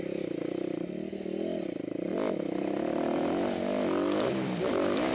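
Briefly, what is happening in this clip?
Dirt bike engine running under a rider on a rough trail, its pitch rising and falling constantly with the throttle. Short sharp knocks and clatter break in now and then.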